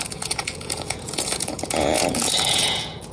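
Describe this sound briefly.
Plastic wrapping crinkling and crackling in quick small bursts as trading cards are handled and pulled from their packaging.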